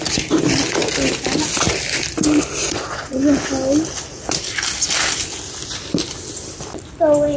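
Footsteps crunching and crackling through dry fallen leaves and twigs, with scattered sharp snaps. A soft voice murmurs in the middle, and someone starts speaking near the end.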